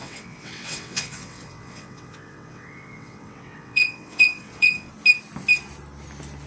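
Citroën C-Elysée's rear parking sensor beeping five times, about two short beeps a second, with reverse engaged. Before it, a few faint knocks.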